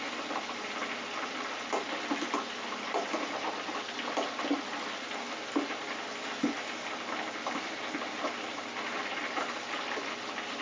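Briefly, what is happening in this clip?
Hot oil bubbling and sizzling in a small electric deep fryer as battered seafood fries, with scattered clicks and knocks of a metal utensil against the fryer.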